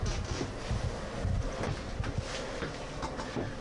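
Irregular low rumbling with scattered knocks and clicks as people move about in a cramped travel-trailer bathroom, with the camera close against them.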